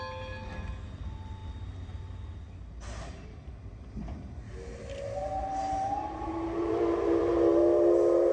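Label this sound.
steam whistle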